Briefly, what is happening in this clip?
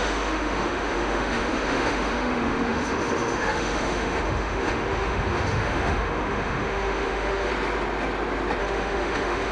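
British Rail class 86 AC electric locomotive and its train running slowly over station pointwork.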